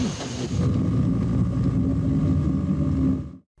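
Old archival film soundtrack: a loud, noisy low rumble with indistinct voices and a faint steady high tone, cutting off abruptly about three and a half seconds in.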